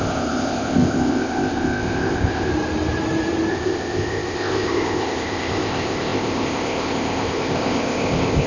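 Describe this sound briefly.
Seibu 2000 series electric train pulling out of the station: its motors whine in a steadily rising pitch as it accelerates, over the rumble of wheels on rail.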